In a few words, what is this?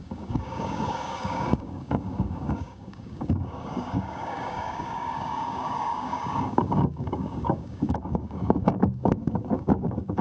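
camera handling noise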